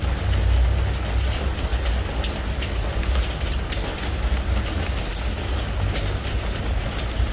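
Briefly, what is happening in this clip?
Rain falling on a treated-wood deck.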